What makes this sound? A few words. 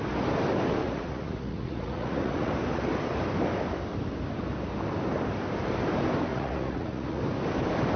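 waves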